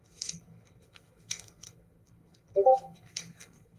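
Trading cards being handled, a few short papery swishes and slides. About three seconds in, a short pitched blip is the loudest sound.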